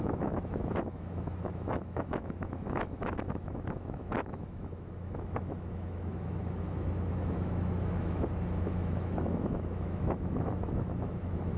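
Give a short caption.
Boat engine running steadily under wind on the microphone and rushing wake water.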